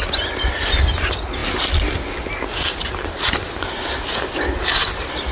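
Small birds chirping faintly outdoors, many short high chirps scattered throughout, over a low rumble with a few light clicks.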